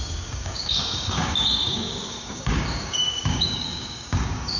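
Basketball game play on a court: sneakers squeak repeatedly in short, high chirps while the ball thuds against the floor several times.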